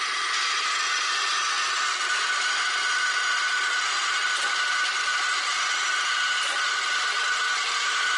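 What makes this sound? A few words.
leather splitter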